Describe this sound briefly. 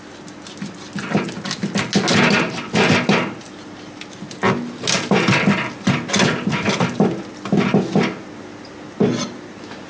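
Kitchen knife cutting and scraping excess skin and scales off a tuna collar on a wooden cutting board.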